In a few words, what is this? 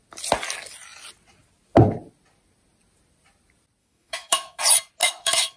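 hand mixer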